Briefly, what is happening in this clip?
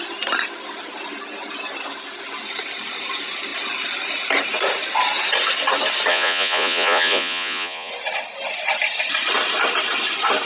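Chopped onions and green chillies frying in an aluminium kadai, sizzling in spells that swell and fade, while a perforated steel ladle stirs and scrapes them, its metal clicking and clinking against the pan many times.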